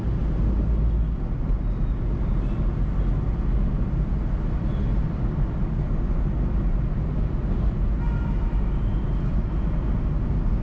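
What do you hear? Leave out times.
A car driving along a city road: steady low rumble of road and engine noise.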